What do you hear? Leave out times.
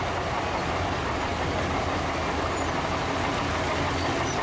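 Heavy diesel earthmoving machinery running steadily: a low engine rumble with a broad mechanical clatter and a few scattered metallic clanks.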